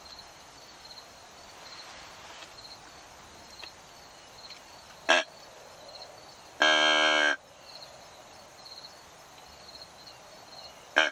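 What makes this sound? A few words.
deer call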